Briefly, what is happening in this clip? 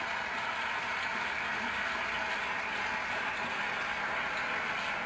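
Steady, even mechanical noise with no distinct clicks.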